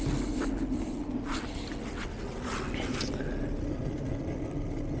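Ooni Koda 12 gas pizza oven's burner running at full power, a steady low rumble, with a few faint rustles in the first three seconds.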